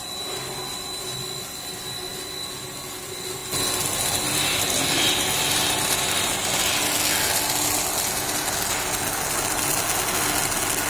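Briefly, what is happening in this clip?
Corn-chip production line machinery running, built around a twin-screw extruder.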